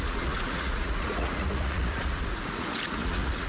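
Wind buffeting the microphone in a low rumble, over the wash of sea against rocky shore.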